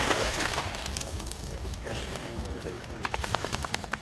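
Water splashing as a black Labrador retriever wades through lake shallows, loudest in the first second and then dying away. Near the end, a quick, even run of sharp clicks.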